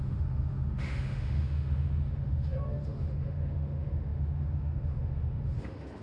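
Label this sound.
bus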